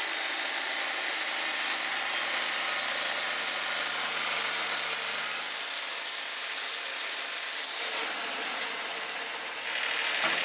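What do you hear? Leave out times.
Wood-Mizer LT40 portable bandsaw mill running, its band blade sawing along a cottonwood log as the sawhead travels the length of it: a steady, loud hiss of the cut over the engine.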